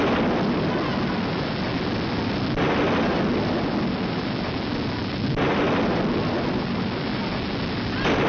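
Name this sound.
noise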